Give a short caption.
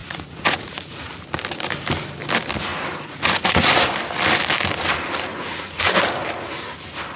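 Dry red dirt crumbled and poured by hand, the grains hissing and crunching as they fall back onto loose dirt.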